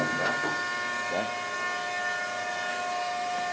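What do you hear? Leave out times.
Mattison surface grinder running, its motors giving a steady whine of several tones.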